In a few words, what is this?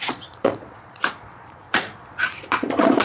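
food chopping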